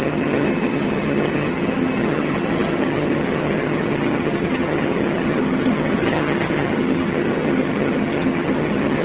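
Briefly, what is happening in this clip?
Interior noise of a moving New York City subway car: a steady rumble of wheels on rails and running gear.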